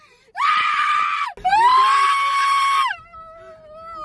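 A young man's voice belting long, very high held notes that come out as screams: one of about a second, then one of about a second and a half. These are followed by a lower, quieter held note that wavers until near the end.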